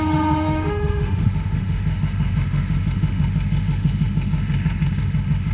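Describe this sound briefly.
WDG3A diesel locomotive, with an ALCO 251 turbocharged diesel engine, chugging steadily as it hauls a passenger train past.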